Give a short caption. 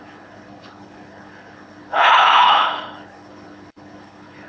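A man breathing out hard through a wide-open mouth.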